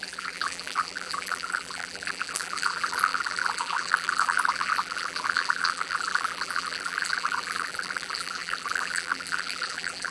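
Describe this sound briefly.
Water streaming and dripping from two small holes into cans in a homemade Kelvin water dropper: a steady pattering splash.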